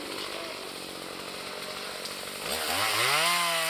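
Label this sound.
chainsaw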